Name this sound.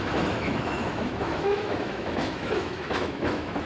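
freight train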